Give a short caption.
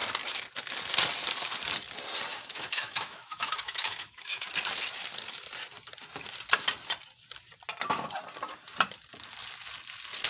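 Clear plastic bag crinkling while injection-moulded plastic model-kit sprues are pulled out of it, the hard plastic parts clicking and clattering against each other and on the workbench.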